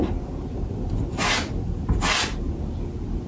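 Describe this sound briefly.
Pastel stick dragged across sanded pastel paper.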